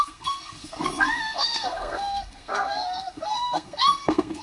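Puppies whimpering and whining in a string of short, high whines, one after another. A sharp knock about four seconds in.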